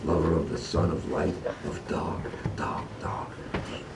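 A man's voice making short, wordless vocal sounds and whispers in broken bursts.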